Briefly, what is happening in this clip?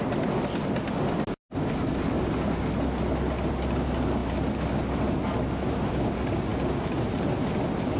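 Carrot-washing plant running: a rotating drum washer tumbling carrots, with a steady clattering rattle and rushing water.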